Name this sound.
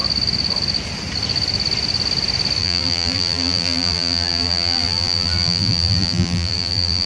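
insects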